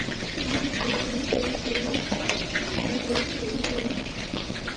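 Chicken pieces deep-frying in hot oil in an iron kadai: a steady sizzle scattered with small crackles and pops as a spoon turns them.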